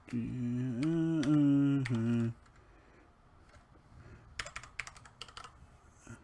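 Typing on a computer keyboard while entering a password, with a dense run of keystrokes about four and a half seconds in. Near the start a man hums a few wavering notes for about two seconds over the key clicks.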